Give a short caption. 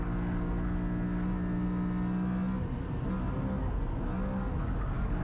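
Honda Civic VTi's 1.6-litre VTEC four-cylinder engine heard from inside the caged, stripped race cabin, revving hard and climbing through several quick upshifts.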